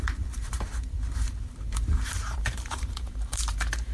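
Paper letter stickers being pressed onto a journal page and handled on their sticker sheet: scattered light clicks, taps and paper rustles, with a sharper click about three and a half seconds in.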